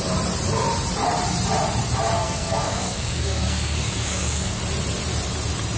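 Engine-driven generator set running steadily, a low rumble under a loud hiss.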